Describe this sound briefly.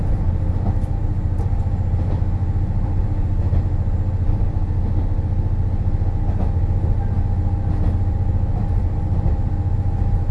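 KiHa 48 diesel railcar running along the line.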